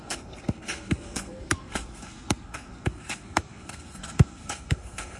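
A soccer ball being juggled: a dull thud at each touch, roughly two a second at uneven spacing, one much louder touch about four and a half seconds in.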